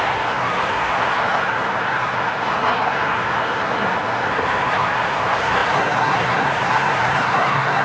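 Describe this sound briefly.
Steady, loud vehicle roar with a faint hum underneath, holding level without rising or falling.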